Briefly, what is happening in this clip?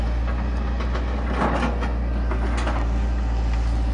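Hitachi EX120 long-reach excavator's diesel engine running steadily under hydraulic load.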